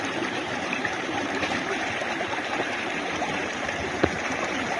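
Creek water rushing steadily, with one light knock about three and a half seconds in.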